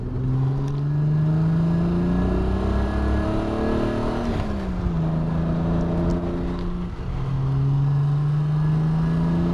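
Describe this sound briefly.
Triumph TR6 straight-six engine heard from inside the car, accelerating through the gears: the engine note climbs, drops back at each change and climbs again, several times over.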